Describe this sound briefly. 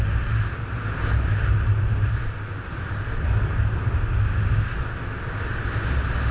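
Wind rushing over a helmet-mounted camera's microphone during parachute canopy flight.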